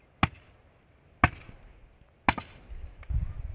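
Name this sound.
machete chopping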